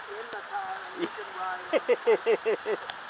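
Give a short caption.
A man talking quietly over a steady hiss of rain and bicycle tyres on wet pavement, with a few sharp ticks.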